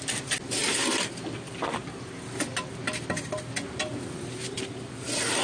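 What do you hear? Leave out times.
Steel trowel scraping and clinking against cement mortar as it packs and smooths it into a hole in a concrete wall: irregular strokes.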